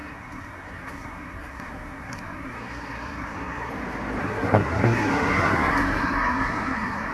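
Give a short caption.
A car driving past on the street.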